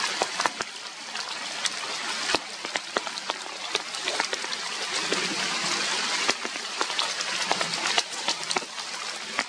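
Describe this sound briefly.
Steady rain falling through foliage, with many sharp taps of drops landing close by.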